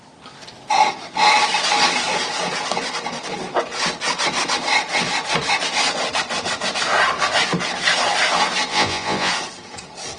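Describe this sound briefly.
A cloth rubbing linseed oil into a wooden case, quick scrubbing strokes against the wood.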